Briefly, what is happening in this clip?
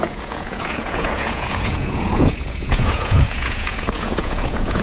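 Mountain bike being ridden on a dirt trail: tyres rolling over dirt and gravel, with scattered knocks and rattles from the bike over bumps and a steady rush of wind on the microphone.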